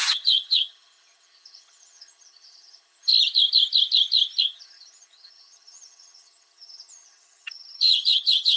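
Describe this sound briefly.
A songbird singing three short phrases, each a quick run of about six to eight repeated high notes, with a few faint chirps in between.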